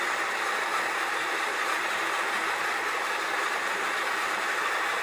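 Small electric motor of a mini pottery wheel running steadily, its wheel head spinning under a lump of clay.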